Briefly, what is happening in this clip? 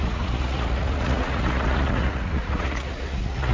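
Wind buffeting the microphone of a mountain bike descending a trail at speed, over a steady low rumble from the ride.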